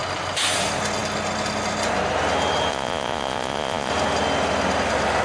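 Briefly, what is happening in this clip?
A John Deere 490D excavator's diesel engine running under load while the boom and bucket work.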